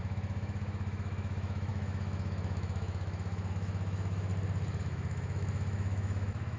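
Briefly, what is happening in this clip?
Wheel Horse C-120 lawn tractor's single-cylinder engine running at a steady speed, with a strong low hum and only slight rises and falls in level.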